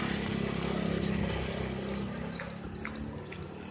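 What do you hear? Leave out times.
A motor scooter passing close by.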